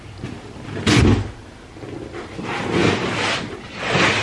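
A large cardboard shipping box being opened by hand: a knock about a second in, then the cardboard flaps rustling and scraping as they are pulled back.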